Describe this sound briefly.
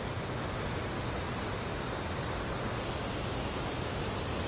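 Steady rushing of a mountain stream.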